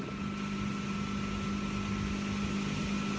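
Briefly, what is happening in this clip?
Double-deck electric train at a station platform, its onboard equipment giving a steady hum with a few held tones.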